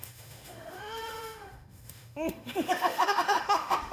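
A single drawn-out, high cry about a second in, rising then falling in pitch, then a man laughing hard in quick repeated loud gasps from just after two seconds on.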